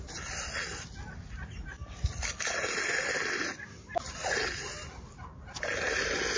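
Domestic chickens clucking: a series of drawn-out calls with short gaps between them, and a short sharp click about four seconds in.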